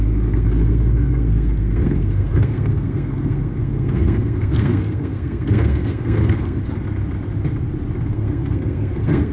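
A London double-decker bus moving along a street, heard from inside: a steady low rumble of engine and road noise. The deepest engine tone drops away about two and a half seconds in, and there are a couple of sharp knocks, near five and a half and eight and a half seconds in.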